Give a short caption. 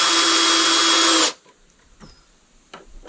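Cordless drill-driver driving screws into the wooden slats of a crate.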